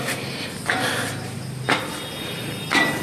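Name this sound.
knocks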